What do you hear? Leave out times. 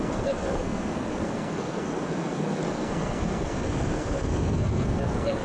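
A river rushing steadily.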